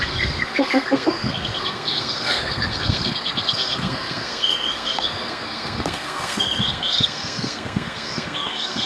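High, repeated chirps and short trills of small birds, over the steady hiss of an electric fan.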